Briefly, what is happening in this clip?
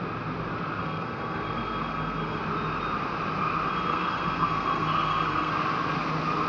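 Santiago Metro NS-16 rubber-tyred train pulling into the station, its rumble growing steadily louder as it approaches.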